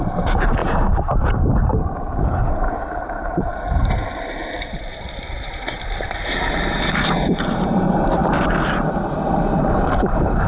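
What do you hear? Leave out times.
Muffled underwater sound picked up by a GoPro in its housing: a steady low rush of moving water, with scattered sharp clicks and ticks.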